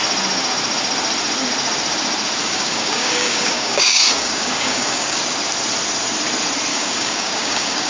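Steady high-pitched insect chirring, broken about three and a half seconds in by one short, sharp, breathy burst.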